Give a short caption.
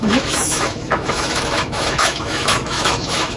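Scissors cutting through a sheet of paper: a run of short, uneven snips mixed with the rustle of the paper as it is turned.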